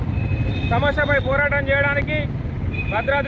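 A man speaking in Telugu, starting about half a second in, with a brief pause just before the end, over a steady low rumble.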